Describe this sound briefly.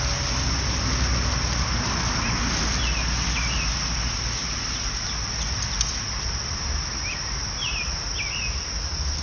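Steady, high-pitched insect chorus, typical of crickets on a summer evening, holding one unbroken tone. Over it come a few short chirps in small clusters, and there is a low background rumble.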